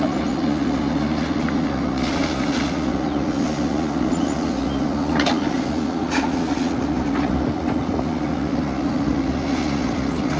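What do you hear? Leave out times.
JCB 3DX backhoe loader's diesel engine running steadily under load as the backhoe works.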